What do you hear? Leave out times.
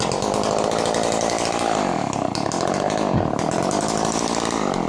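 Chainsaw running.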